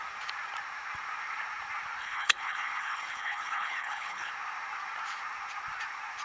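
A large flock of wild geese calling together at a distance, their massed cries blurring into a steady chatter. A single sharp click sounds about two seconds in.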